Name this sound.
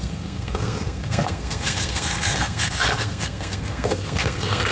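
paper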